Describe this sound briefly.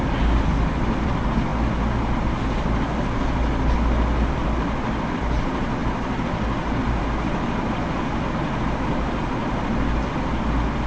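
Steady low rumbling background noise with a faint steady hum, unbroken and with no distinct events.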